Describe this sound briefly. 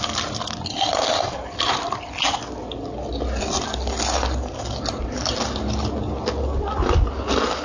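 Close-up chewing of a crispy fried onion ring.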